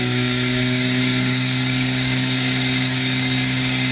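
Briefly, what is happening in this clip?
A supercharged 999cc five-port A-series four-cylinder engine running under load on an engine dyno.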